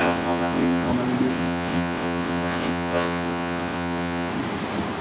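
Steady high-pitched insect drone, with a brief murmur of voices at the start and a couple of faint clicks.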